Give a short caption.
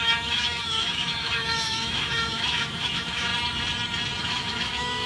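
BEF rotary tool with a small drill bit running at high speed, drilling into a thin metal strip.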